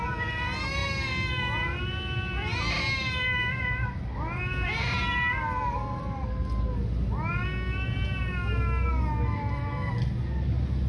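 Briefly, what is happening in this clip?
Two cats facing off and yowling: a string of long, wavering, drawn-out yowls one after another, the aggressive caterwauling that comes before a cat fight.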